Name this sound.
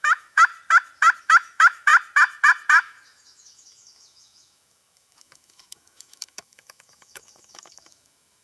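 turkey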